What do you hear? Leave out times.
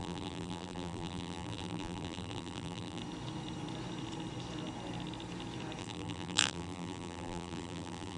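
Vintage AMC box fan running steadily, its motor humming under the rush of air. A few sharp clicks cut through.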